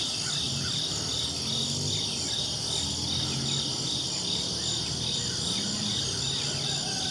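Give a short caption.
Night insect chorus of crickets chirping in a fast, even pulse over a steady high drone.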